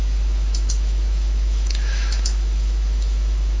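Two pairs of light computer mouse clicks, the first about a second in and the second a little past two seconds, over a steady low electrical hum.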